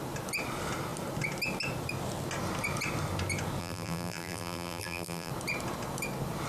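Marker pen squeaking on a glass writing board as words are written: faint, short, high squeaks at irregular intervals, with a few light ticks.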